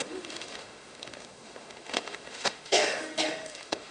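Soft rustles and small clicks of Bible pages being turned in a quiet church room, with a single cough about three seconds in.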